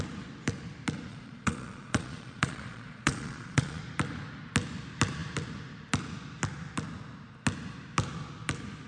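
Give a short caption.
Basketball dribbled hard on a gym floor in a pound, between-the-legs and crossover drill.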